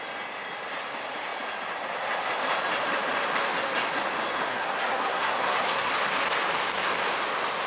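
Freight train of tank cars rolling past close by, its steel wheels clicking over the rail joints. The rolling noise swells about halfway through and eases off near the end.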